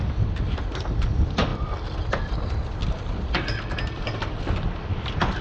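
Steady low rumble of the dredge boat's engine with some wind on the microphone, and irregular sharp clacks of oyster shells knocking together as the dredged oysters are culled by hand on the culling board.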